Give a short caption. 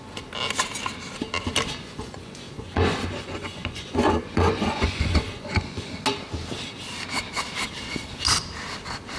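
A small pick tool scraping and clicking against a plastic oil filter housing cap as the old rubber O-ring seals are pried off. Irregular light clicks and knocks run throughout, as the seals drop onto a steel drain funnel's grate.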